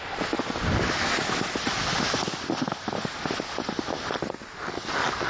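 Footsteps crunching in snow, an irregular run of crisp crunches, with wind buffeting the microphone.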